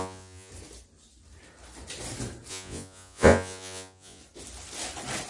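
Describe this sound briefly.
Rustling and handling of items.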